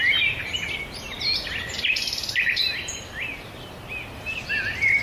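Small birds chirping and calling, many short quick chirps that glide up and down in pitch, over a faint steady background hiss.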